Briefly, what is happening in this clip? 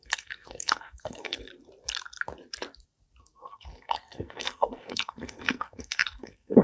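Close-miked chewing and biting of a soft stuffed pepper: irregular wet mouth clicks, smacks and small crunches, with finger-licking.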